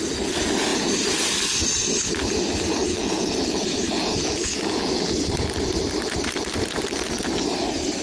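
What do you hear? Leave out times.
Small gas canister camping stove burning full under a metal mug of water at a hard rolling boil: a steady burner roar with bubbling crackles and pops.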